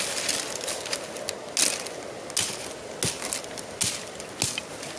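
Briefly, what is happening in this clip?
Small hatchet chopping dry branches.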